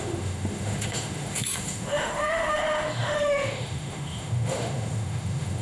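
A rooster crows once in the background, a single call about a second and a half long starting about two seconds in. Just before it comes a sharp click.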